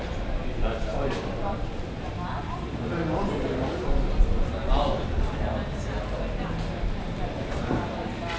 some people chatting, cars passing by